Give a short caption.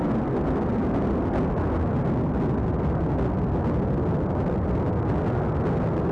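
McDonnell Douglas F-15 Eagle's twin Pratt & Whitney F100 turbofans at full afterburner on takeoff and climb-out: a loud, steady jet rumble.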